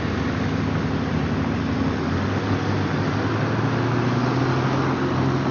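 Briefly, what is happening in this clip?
International 1066 tractor's turbocharged six-cylinder diesel running steadily under load while hitched to the pulling sled.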